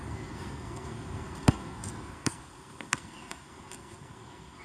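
A basketball bouncing on an outdoor hard court, four times, each bounce softer and closer together than the last, the first about one and a half seconds in.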